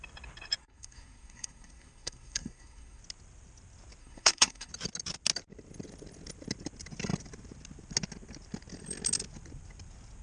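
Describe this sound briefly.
Metal parts of a JATCO JR403E automatic transmission being handled on a steel workbench during teardown.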